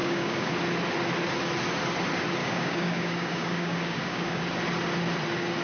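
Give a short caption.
Toronto Rocket subway train running along the station platform: a steady rumble of wheels and traction motors with a constant low hum.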